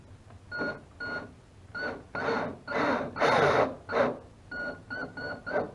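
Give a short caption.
Cordless drill driving a screw into a plywood boat seat.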